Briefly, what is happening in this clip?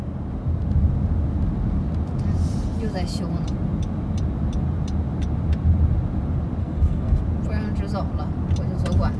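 Road and engine noise inside a moving car's cabin.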